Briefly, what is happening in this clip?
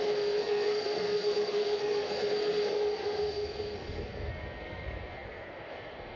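Jet airliner engines running loud, with a steady whine over the noise.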